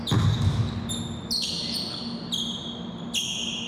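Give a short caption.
Basketball dribbling on a hardwood gym floor, with repeated thuds of the ball and frequent short high-pitched squeaks of sneakers as the players cut and shuffle. A steady low hum runs underneath.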